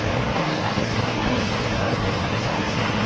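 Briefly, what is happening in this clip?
Large river waterfall in flood, a heavy volume of water pouring over the falls into a gorge: a steady, unbroken rushing of falling water and spray.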